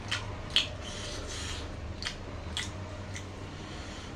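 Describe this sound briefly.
Eating by hand: chewing and lip smacks over pork leg and rice, with fingers scraping and mixing rice on the plates, giving scattered short clicks and smacks over a steady low hum.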